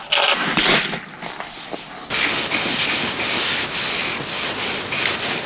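Cloth rubbing back and forth on a bicycle frame's chainstay, a steady scrubbing hiss that starts about one and a half seconds in, after a few faint handling knocks.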